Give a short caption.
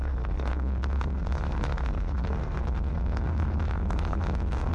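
Loud, steady cab sound of a 1977 Land Rover Santana Series 3's 2.25-litre four-cylinder diesel engine pulling the vehicle along, a deep drone with many short rattles over it.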